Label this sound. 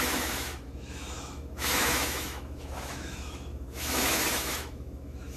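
blowing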